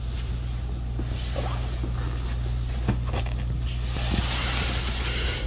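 A hand rustling and sliding over a cotton bedspread while picking up a hair tie, with a louder brush of fabric about four seconds in. A steady low electrical hum lies underneath.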